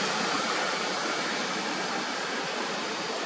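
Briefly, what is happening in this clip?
Steady, even outdoor background hiss with no distinct events.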